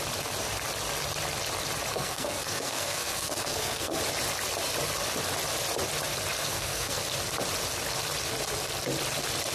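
Mutton curry sizzling in a nonstick wok while a wooden spoon stirs it, with scattered light clicks of the spoon against the pan.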